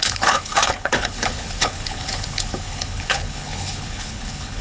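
A quick run of sharp clicks and snaps, then a few scattered ones: tin snips cutting wires and metal parts being handled in a window air conditioner's electrical control box.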